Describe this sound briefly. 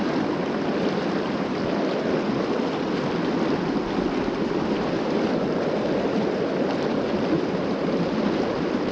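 Fast river riffle rushing over rocks close by: a steady, unbroken rush of water.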